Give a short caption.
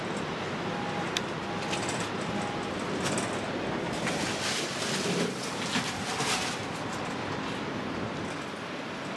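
Riding noise inside a moving cable-car gondola on the Ngong Ping 360 line: a steady rushing noise.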